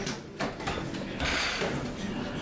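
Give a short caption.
Playing cards being passed, slapped and slid on a wooden table during a fast game of spoons, making a string of short sharp clicks and knocks, with voices and chatter around the table.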